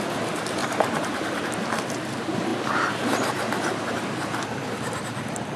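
Knife blade scraping the charred skin off a fire-roasted sea cucumber: a run of quick, light scrapes over a steady background hiss.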